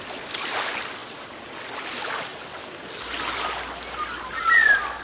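Gentle surf washing on a sandy beach, a steady hiss of water rising and falling slowly. Near the end, a few short high gliding calls.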